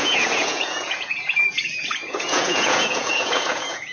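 Young turkey poults peeping: a running string of short, high chirps.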